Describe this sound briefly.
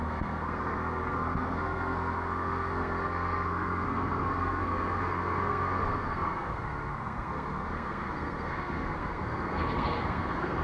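Vehicle engine running steadily on the road, with road noise.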